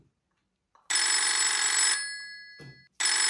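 Mobile phone ringing: two rings about a second long each, two seconds apart.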